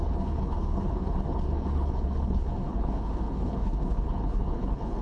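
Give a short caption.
Steady engine and road noise of a car cruising, heard from inside the cabin.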